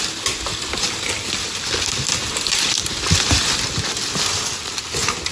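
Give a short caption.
A horse's hooves crunching and rustling through dry leaf litter as it is ridden at a walk. The crunching is irregular.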